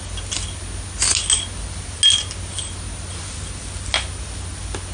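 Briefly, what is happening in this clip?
Scissors cutting an old bedsheet into a rag: scattered snips with a few short clicks of the blades.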